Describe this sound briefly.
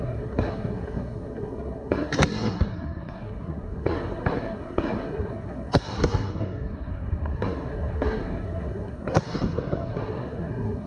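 Fireworks display.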